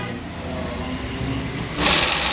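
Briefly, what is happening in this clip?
Industrial shoe sewing machine stitching two thick layers.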